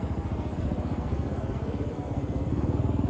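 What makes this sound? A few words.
vehicle engine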